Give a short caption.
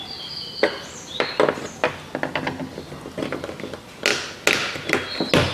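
Sharp plastic clicks and snaps as wiring connectors and clips are unplugged and pried loose from a Range Rover Evoque's front door frame.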